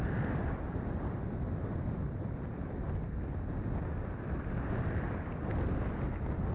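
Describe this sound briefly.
Wind buffeting the microphone of iVUE 720p camera glasses worn while cycling, a loud steady rumble that swells and eases, even with foam tape over the mic hole.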